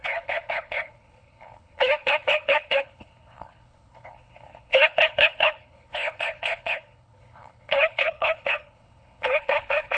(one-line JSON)
{"title": "Green House Hostel, Puli Township - Frogs chirping", "date": "2015-09-16 19:11:00", "description": "Frogs chirping, at the Hostel\nZoom H2n MS+XY", "latitude": "23.94", "longitude": "120.92", "altitude": "495", "timezone": "Asia/Taipei"}